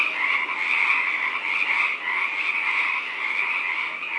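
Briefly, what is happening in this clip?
A dense, continuous chorus of many calling animals.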